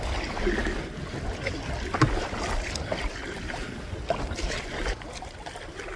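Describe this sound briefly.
Wind buffeting the microphone over choppy lake water lapping against a canoe.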